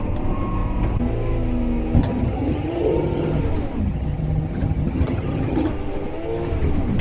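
Manitou telehandler's diesel engine heard from inside the cab, revving up and falling back again and again as it works. A reversing beeper sounds in the first second and again near the end.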